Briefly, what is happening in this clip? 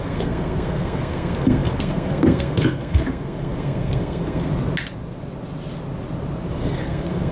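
Small metallic clicks and taps of fine tweezers and a screwdriver handling the parts of a camera leaf-shutter mechanism.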